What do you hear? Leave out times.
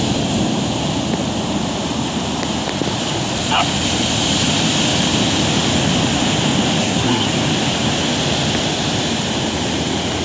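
Steady rush of ocean surf breaking on the beach, mixed with wind on the microphone.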